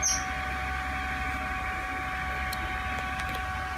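Steady room hum and hiss, with one brief high chirp about a quarter of a second in and a few faint clicks later on.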